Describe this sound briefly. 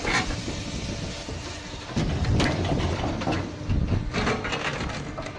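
Firewood processor working a large log round.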